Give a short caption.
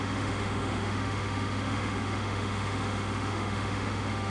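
A heavy diesel engine idling steadily, with an even low hum that does not change.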